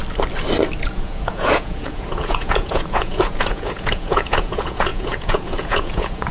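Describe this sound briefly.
Close-miked eating of spicy noodle soup: wet chewing and slurping of noodles.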